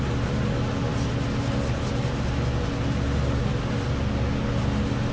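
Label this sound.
hum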